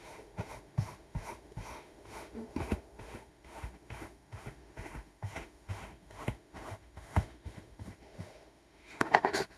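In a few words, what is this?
glove rubbing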